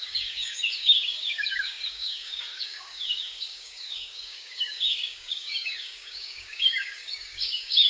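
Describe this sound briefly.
A dense chorus of birds calling, many short chirps and chattering notes overlapping.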